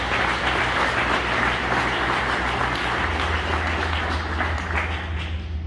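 Audience applauding, starting at once and dying away about five or five and a half seconds in.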